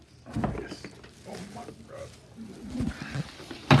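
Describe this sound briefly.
Clear plastic packaging bag crinkling and rustling in irregular bursts as a new coffee maker is unwrapped.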